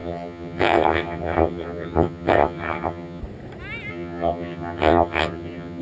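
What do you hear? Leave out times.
Racing kayak paddle strokes.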